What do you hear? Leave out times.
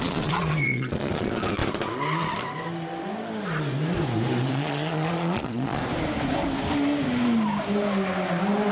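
Rally cars at full pace on a tarmac stage, heard in a string of short passes: engines revving hard, climbing in pitch through the gears and dropping away on lift-off and downshifts into corners.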